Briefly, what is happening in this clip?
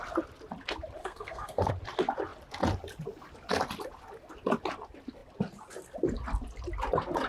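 Dogs splashing about in water, with irregular splashes throughout.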